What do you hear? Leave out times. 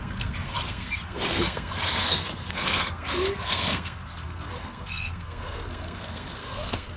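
Redcat Gen8 RC rock crawler's electric motor and gears whirring in short, uneven bursts as it climbs over rocks.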